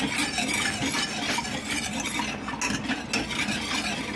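Wire whisk stirring and scraping in a stainless steel saucepan as milk is poured in and mixed into sugar and cornstarch, with a couple of sharper clinks of the wires on the metal about three seconds in.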